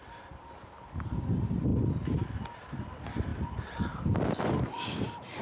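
Tennis rally on an outdoor hard court: sharp pops of racket striking ball, spaced a second or so apart, among players' grunts and low rumbling movement, with a louder burst about four seconds in.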